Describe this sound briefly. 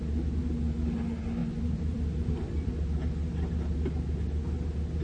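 Komatsu PC200 excavator's diesel engine running, a steady low rumble.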